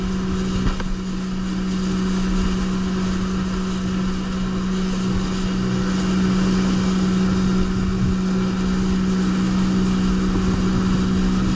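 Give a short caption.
Jet ski engine running steadily at speed over a steady rushing noise.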